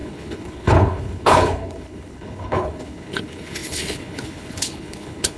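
Two sharp metal knocks with a short ringing after each, about half a second apart, then a few lighter knocks and the clicking rattle of a tape measure being pulled out.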